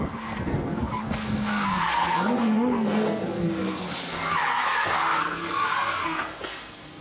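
Race cars braking hard past the trackside, tyres skidding and squealing with engine notes wavering and falling as they slow. The tyre noise swells about one and a half seconds in and again about four and a half seconds in, then dies down near the end.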